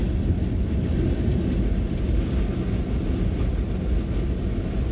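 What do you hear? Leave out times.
Steady road noise inside the cabin of a 1999 Ford Taurus cruising at highway speed: a low, even rumble of tyres, engine and wind that stays level throughout.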